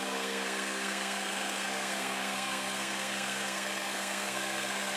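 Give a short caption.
Blade-type atta chakki wheat flour mill, belt-driven by a 20 hp three-phase AC electric motor, running steadily: a continuous whir over a steady hum.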